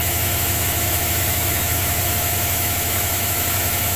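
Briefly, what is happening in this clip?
Bosch WAE20462TR front-loading washing machine in its final spin, the drum spinning steadily: a constant whine over a low hum and an even rush, with no rise or fall.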